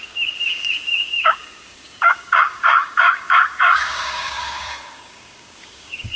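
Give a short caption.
Turkey calling.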